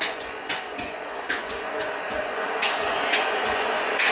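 About half a dozen sharp clicks at uneven intervals, the loudest near the end, over a faint steady hum.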